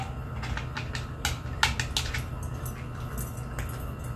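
Irregular light clicks and crunches from a cat eating dry kibble at a plastic peg-board food puzzle, with pieces knocking against the plastic and the cat chewing. The clicks bunch up about one and a half seconds in, over a steady low hum.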